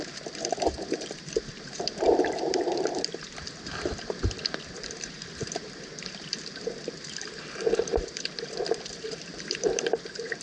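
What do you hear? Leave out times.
Underwater ambience in shallow water, picked up by a camera in its housing: a steady crackle of scattered small clicks under irregular swells of rushing water, a few of them stronger.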